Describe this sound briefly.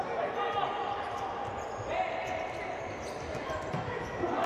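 Live indoor futsal play: the ball thuds as it is kicked and bounces on the hardwood court, under continual shouting voices echoing in a large sports hall.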